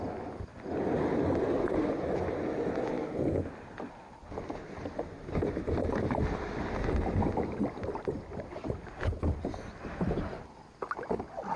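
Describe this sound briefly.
Plastic sit-on-top kayak being paddled on a lake.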